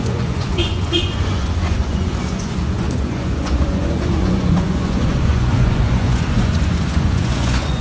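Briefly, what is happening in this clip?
Steady road traffic going past, a continuous low rumble of cars and motorbikes.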